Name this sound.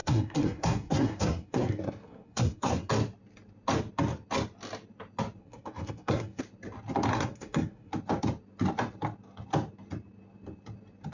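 frost scraping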